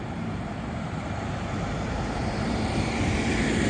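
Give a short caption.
Tatra KT4D tram running past on street track, its motor whine fading as it moves away.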